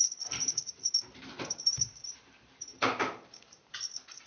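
A feather wand cat toy is shaken in repeated short bursts while a kitten bats at it. The feathers rustle and a small bell on the wand jingles.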